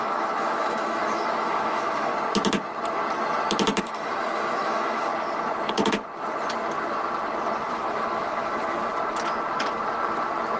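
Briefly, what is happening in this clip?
Carving chisel pressed by hand into a wooden gunstock to make stab cuts along a carved outline. It gives about ten sharp clicks at irregular intervals, a few in quick pairs, over a steady background hiss.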